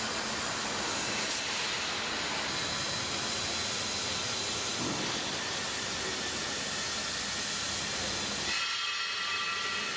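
Steady hissing noise. About eight and a half seconds in, the lower rumble drops away, leaving a thinner hiss with several steady high tones.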